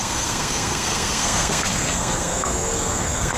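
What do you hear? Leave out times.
Insects calling in the woods: a steady, high-pitched buzzing drone.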